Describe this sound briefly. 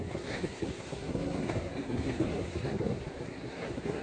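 Wind buffeting the microphone over waves washing and splashing against shore rocks.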